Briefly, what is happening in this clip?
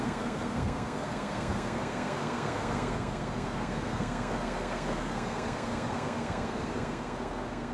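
Diesel railcar engine idling at a station: a steady low rumble with a constant hum.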